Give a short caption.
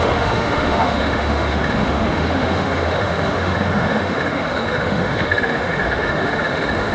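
O gauge model diesel freight train running on outdoor garden railway track.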